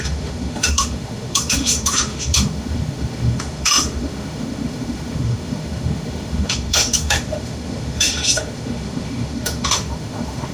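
Metal clinking and scraping as a fork digs canned tuna out of the tin can over a frying pan: a dozen or so sharp, irregular clinks, a few of them ringing briefly, over a low steady hum.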